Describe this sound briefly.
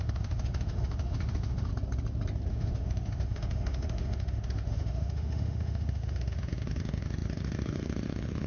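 Cruiser motorcycles, Harley-Davidson types among them, running as they ride slowly past.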